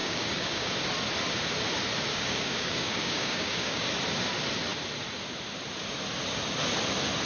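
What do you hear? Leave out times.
Waterfall in heavy flow, a swollen torrent of muddy brown water pouring over a rock ledge, with a loud, steady rush of falling water.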